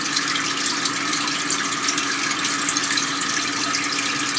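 Steady background room noise: an even hiss with a constant low hum, and a couple of faint clicks near the end.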